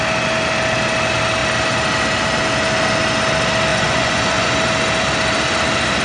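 Cugir FU-36 universal milling machine's knee driving downward in rapid traverse: a steady mechanical whir from the feed drive with a constant whine.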